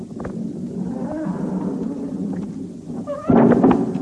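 Heavy wooden door being pushed open, its hinges giving a low, drawn-out creak that swells for about three seconds, followed near the end by a couple of loud, sharp knocks.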